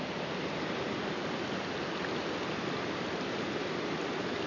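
Steady rushing of fast-flowing river current, an even hiss-like wash of water with no breaks.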